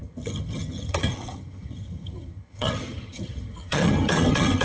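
Kitchen handling sounds: dishes and utensils clinking and rubbing, with a single knock about three seconds in and a quick run of loud clattering knocks near the end.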